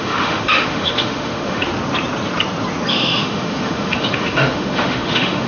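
A flock of red-winged blackbirds feeding on the ground, giving scattered sharp chip calls. The loudest chips come right at the start and just under a second in, and one longer high note sounds about three seconds in.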